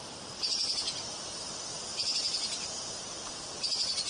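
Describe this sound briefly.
Treeshrew chattering.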